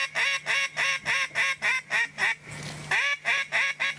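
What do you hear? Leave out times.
Duck quacking.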